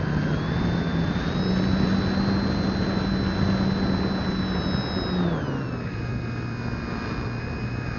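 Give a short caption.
Motor and propeller of a Hobbyking Hummer 3D foam profile RC plane, heard from a camera on the airframe, with wind rush.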